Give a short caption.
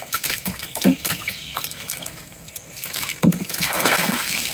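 Irregular knocks and clatter as a fishing net is handled.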